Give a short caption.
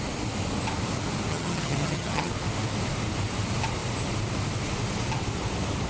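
Steady loud rushing noise.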